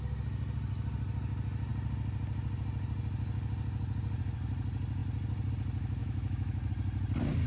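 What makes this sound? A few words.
motorcycle exhaust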